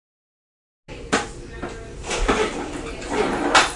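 About a second of silence, then room sound with several sharp plastic knocks and clacks from a foosball game being played.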